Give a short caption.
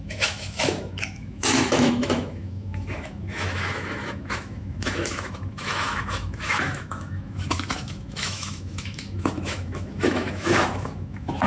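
Cardboard mailer envelope being handled and opened: rustling, scraping and tearing of paper and cardboard in irregular bursts.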